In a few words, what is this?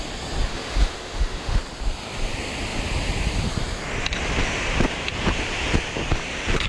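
waterfall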